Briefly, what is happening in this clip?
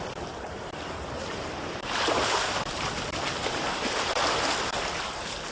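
Seawater splashing and waves washing around rocks as a swimmer churns through the water.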